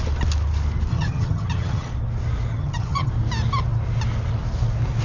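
Dog's squeaky plush popcorn toy squeaking in short, irregular squeaks as the dog plays with it, over a steady low rumble.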